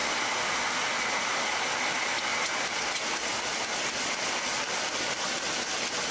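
Gernep roll-fed labelling machine running in single-bottle mode: a steady, loud mechanical whir and hiss with rapid, regular faint ticking as PET bottles pass through the label carousel.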